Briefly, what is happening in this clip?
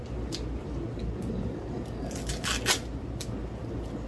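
Plastic packaging of sliced cheese being opened and handled.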